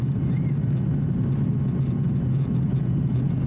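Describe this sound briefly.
Boeing 737-800's cabin noise during the climb after takeoff: a steady, low rumble of its CFM56-7B engines and airflow, heard inside the cabin beside the wing.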